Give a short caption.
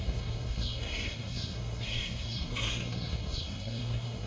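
Birds chirping.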